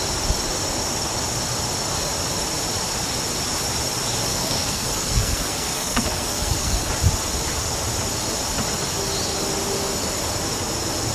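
A steady, high, even chirring of autumn insects, with a few faint ticks and rustles.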